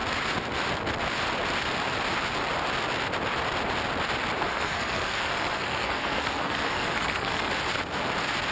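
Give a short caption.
Loud, steady wind rush on the onboard GoPro of a Hobbyking Bixler RC plane in flight, mixed with the plane's electric motor and propeller.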